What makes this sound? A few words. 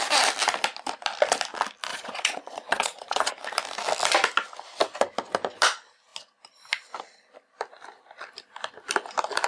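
plastic packaging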